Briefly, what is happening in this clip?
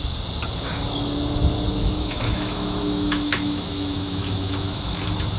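Socket ratchet clicking as it backs off a motor mount bolt.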